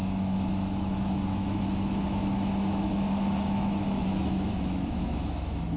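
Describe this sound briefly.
Race car engine heard from inside the cabin under way on track.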